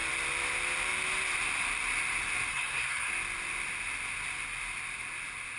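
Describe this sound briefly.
KTM 390 Duke's single-cylinder engine under way with a loud rush of wind over the microphone, the engine pitch rising as the bike accelerates.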